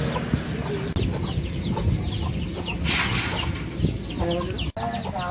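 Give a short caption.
Wood fire crackling under green bamboo tubes roasting in a clay stove, with short sharp pops and ticks throughout, and hens clucking in the background.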